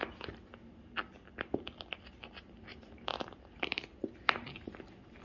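A cat biting and chewing a fabric pillow toy, making a string of short, irregular clicks.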